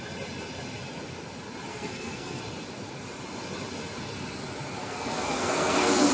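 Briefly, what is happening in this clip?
High-speed electric trains (Trenitalia and Italo) passing through a station at speed.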